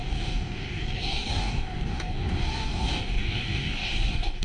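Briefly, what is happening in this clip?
Snowboard sliding and carving down a snow slope, with wind rushing over the camera microphone.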